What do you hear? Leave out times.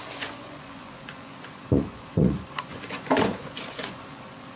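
TNT blocks and hand grenades being unpacked from a cardboard box and set down one at a time on a table, each with a sharp knock, with plastic wrapping crinkling as it is handled in two stretches. A faint steady hum runs underneath.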